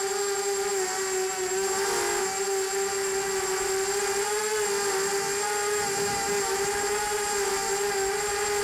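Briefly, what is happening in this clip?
An FPV quadcopter's electric motors and propellers whine, heard through its onboard camera, with wind buffeting the microphone. The pitch holds steady.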